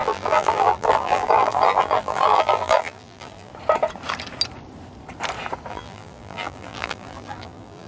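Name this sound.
leather pouch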